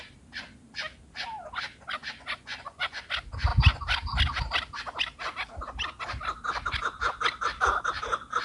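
Partridge calling, a run of short repeated clucking notes that grow faster and louder about three seconds in. A low rumble comes about three and a half seconds in.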